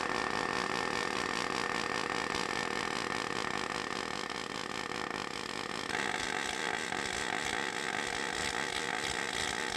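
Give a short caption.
Pulsed MIG welding arc from a Migatronic Automig 300 Pulse set to double pulse, running steadily on aluminium with 1.2 mm AlSi5 wire under argon.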